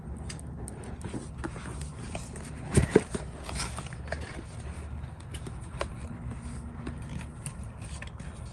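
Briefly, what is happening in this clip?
Cardboard retail box being handled and opened.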